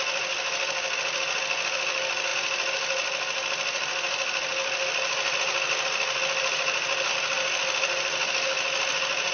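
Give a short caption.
Steady mechanical drone: an unchanging hiss with a constant mid hum and a higher whine running through it.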